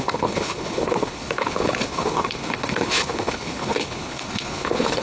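Hand screwdriver working screws loose from the metal case of a switch-mode power supply: scattered small clicks and scrapes of metal on metal at an irregular pace.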